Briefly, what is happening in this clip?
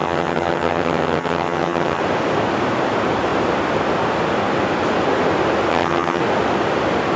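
Steady, even rushing noise that does not change, with no voices or other distinct sounds.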